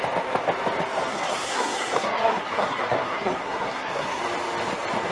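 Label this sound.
train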